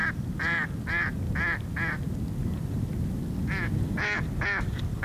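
Live mallard call ducks quacking: a run of five quacks, a pause of about a second and a half, then four more. These are decoy ducks calling to draw wild ducks in to land.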